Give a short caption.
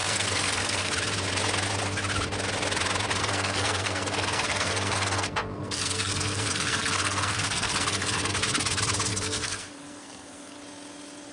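Pressure washer running.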